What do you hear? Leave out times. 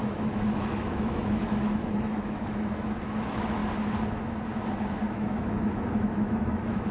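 Vauxhall Monaro V8 running steadily at low road speed with tyre and road noise, heard from inside the car's cabin as a constant low drone.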